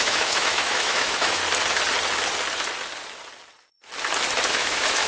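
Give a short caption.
Steady rain falling on a surface, with scattered tiny drop ticks.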